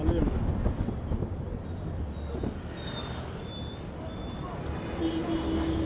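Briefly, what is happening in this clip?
Busy street traffic heard from inside it: engines running close by and wind on the microphone.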